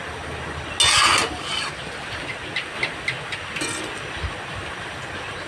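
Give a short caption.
Metal spatula scraping and clattering against a metal wok as beef and bottle gourd leaves are stir-fried, over a steady sizzle.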